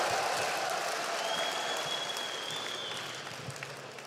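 Large concert-hall audience applauding and cheering, fading out steadily, with one long high whistle near the middle.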